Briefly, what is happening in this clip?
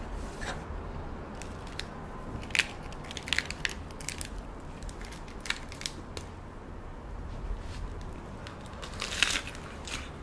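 Crisp crunching and crinkling of fresh lettuce leaves as they are handled and folded into a wrap. It comes in scattered short bursts and clicks.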